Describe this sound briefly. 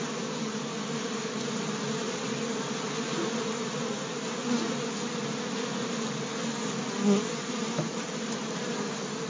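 Honey bees buzzing in flight at a hive entrance: a steady drone of many foragers coming and going, with single bees swelling louder as they pass close by a few times.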